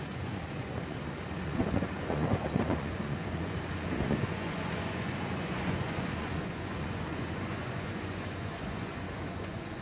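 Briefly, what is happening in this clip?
Safari vehicle driving along a dirt forest track: steady engine and road noise.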